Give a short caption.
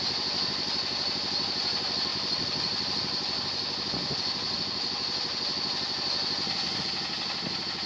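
Engine-driven vertical band sawmill running steadily as a large log is fed through the blade: a steady engine note under a high, constant sawing hiss.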